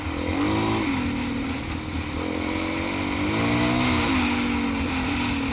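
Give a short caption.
Dual-sport motorcycle engine under way off road, its pitch rising and falling over and over with throttle and gear changes, with wind noise over the microphone.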